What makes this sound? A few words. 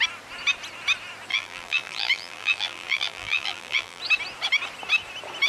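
flamingo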